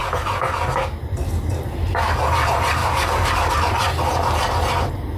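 Plastic spoon stirring thick unniyappam batter in a bowl, scraping and swishing against the bowl's sides. The stirring eases off briefly about a second in, then picks up again, louder and steady, and stops just before the end.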